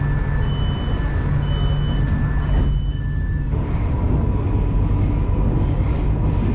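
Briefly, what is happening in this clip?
Metro train door warning: an alternating high-low two-tone beep repeating.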